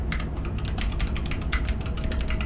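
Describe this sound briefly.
Computer keyboard typing: a run of faint, irregular keystrokes.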